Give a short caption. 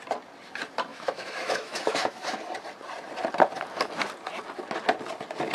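Cardboard lens box and its paper insert being handled and pulled apart: an irregular run of light taps, clicks and rustles.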